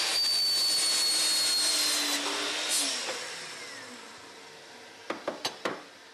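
Bosch sliding mitre saw running through a cut in 100 mm PVC soil pipe, its motor whine steady. After about two and a half seconds the motor winds down in falling pitch. A few light knocks near the end as the cut piece of pipe is picked up.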